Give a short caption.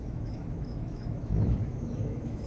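Outdoor nature ambience.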